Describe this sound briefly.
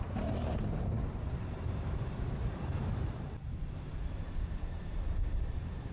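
Wind buffeting the microphone over the low road rumble of a moving car.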